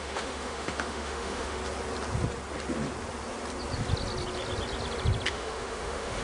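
A package of honey bees in a wooden, screened shipping cage buzzing steadily. A few faint clicks sound over the hum.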